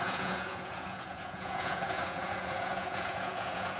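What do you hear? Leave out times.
Wheeled stainless-steel crawfish cooker being pushed along a paved driveway, its wheels and metal frame rattling steadily as it rolls.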